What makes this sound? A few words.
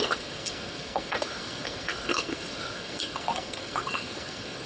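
moka pot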